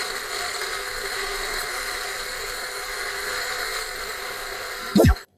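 Old television static, a steady hiss, then a little over five seconds in a short, loud zap falling in pitch as the set switches off, and the sound cuts out completely.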